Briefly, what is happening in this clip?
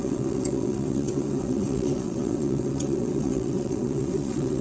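Steady low background hum.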